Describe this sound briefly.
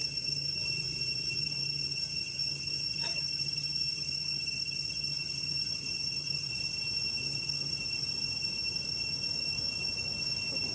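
A steady high-pitched whine throughout.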